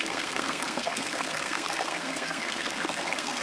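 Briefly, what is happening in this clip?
Steady rushing and trickling of flowing water, like a stream or brook, even and unchanging throughout.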